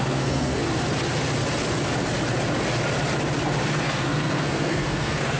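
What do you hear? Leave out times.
A Metra commuter train led by an F40PH-type diesel locomotive passes at the same moment as a BNSF double-stack intermodal freight on the next track: a steady low diesel drone under the clatter of wheels over rail joints.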